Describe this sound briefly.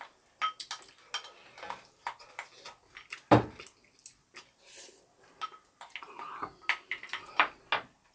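Eating utensils clicking and scraping against plates and bowls during a meal, in irregular clicks and knocks.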